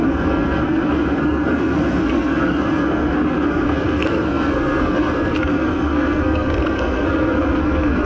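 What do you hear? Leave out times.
Steady rush of wind on the microphone and rumble of tyres on the road from a bicycle riding at speed, with light traffic passing.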